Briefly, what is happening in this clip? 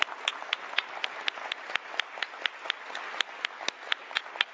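Audience applauding.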